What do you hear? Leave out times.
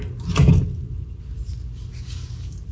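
Handling noise at a workbench: a few sharp knocks and clicks as a lure, a brush cup and a clamp are picked up and set down.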